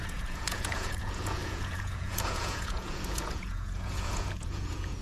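Steady low motor hum with an even hiss over it and a scattering of sharp light clicks.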